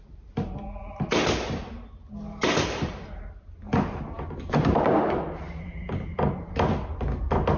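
Pneumatic staple gun firing staples through reed weave into a chair frame: sharp shots about a second and a half apart, followed by a louder burst and several softer knocks.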